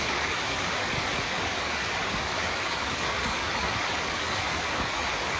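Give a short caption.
Steady rain falling: an even, unbroken hiss.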